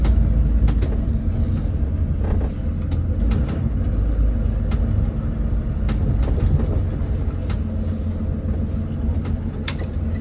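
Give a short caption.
School bus diesel engine running, heard from the driver's seat as a heavy low rumble with a few sharp clicks and rattles.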